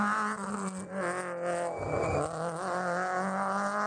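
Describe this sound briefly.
Small hatchback rally car's engine revved hard under full throttle.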